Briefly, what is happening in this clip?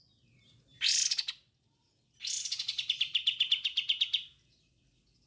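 Kapas tembak bulbul singing.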